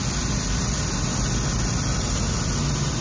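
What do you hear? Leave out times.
Automatic car wash heard from inside the car: a steady rush of water spraying and streaming over the windshield and body, over a constant low hum.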